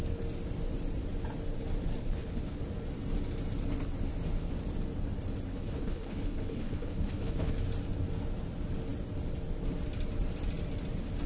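Inside the cabin of a moving intercity coach: the bus engine drones steadily under road and tyre noise, with a steady hum running through it.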